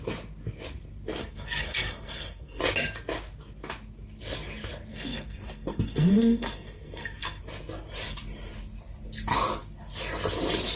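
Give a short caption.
Scattered clinks and taps on a ceramic plate as squid pieces are picked up from it, with soft chewing sounds between.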